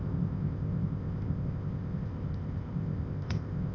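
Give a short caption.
Scattered clicks and knocks from a small FPV cinewhoop drone and its battery being handled on a table.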